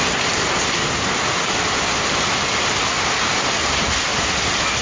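Hail and rain pelting down in a dense, steady hiss on the awning and the ground, with a few sharper ticks of hailstones striking. A car's tyres swish through the slushy hail on the road.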